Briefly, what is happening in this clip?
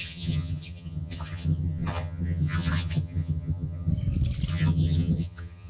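Water splashing and dripping as a hand rubs and rinses fish pieces in a clay bowl of wheat-flour water.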